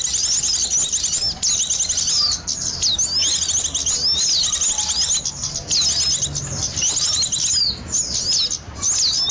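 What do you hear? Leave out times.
Dense, rapid chirping and twittering of many small songbirds, high-pitched and continuous, from a bird-lure recording played to draw small birds in.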